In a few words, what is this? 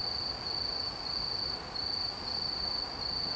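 insect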